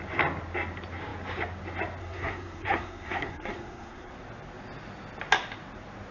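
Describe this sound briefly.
Small metallic clicks and clinks as a threaded metal collar is turned onto the wood lathe's spindle by hand.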